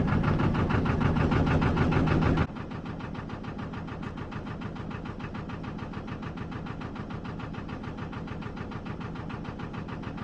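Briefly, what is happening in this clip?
Narrowboat's diesel engine idling with a steady, even beat.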